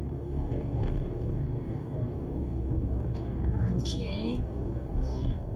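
Steady low rumble of a car's engine and tyres, heard from inside the cabin while driving slowly.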